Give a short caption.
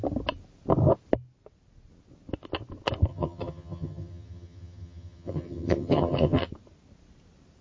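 Handling noise on the phone's microphone: four bursts of rubbing and knocking, the last one short, with a sharp click just before it.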